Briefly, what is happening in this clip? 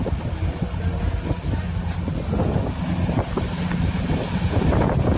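A boat's engine rumbling steadily.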